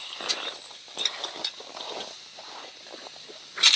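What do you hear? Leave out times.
Irregular clattering, rustling and crunching as snowboards and bindings are handled on a rack and feet move over snow.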